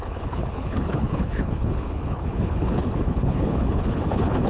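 KTM 890 Adventure R's parallel-twin engine running as the bike rides a rough dirt track, with wind buffeting the microphone. A few short clicks come through, about a second in and again near the end.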